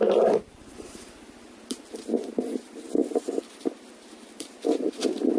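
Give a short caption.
Hands handling fishing line over a fabric mat: irregular rustling, brushing and small clicks.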